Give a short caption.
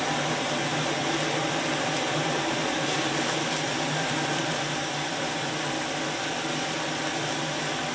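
Steady roar and hum of a commercial gas wok range and kitchen extraction, with water boiling in a wok.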